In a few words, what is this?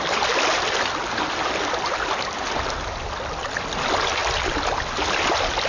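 waves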